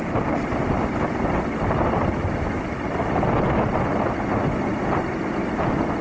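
Steady rumble of a distant twin-jet airliner on final approach, mixed with wind buffeting the microphone.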